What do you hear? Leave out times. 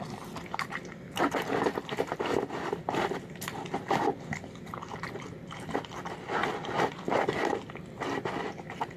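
A dog eating a meal of chicken, green beans and rice from a bowl: wet chewing, smacking and biting in irregular bursts.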